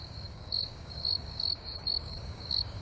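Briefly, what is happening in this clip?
Cricket chirping steadily.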